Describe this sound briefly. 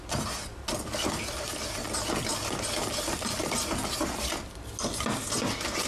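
Wire balloon whisk beating chocolate cake batter in a stainless steel saucepan, its wires scraping and clicking against the pan in fast strokes.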